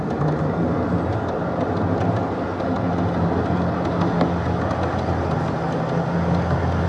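Model electric train running along the track: a steady rumble of wheels on rail with the low hum of its motor, wavering slightly in pitch.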